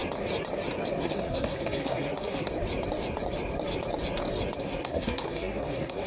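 Steady din of a busy open-air market: crowd bustle and indistinct voices over a low engine-like rumble.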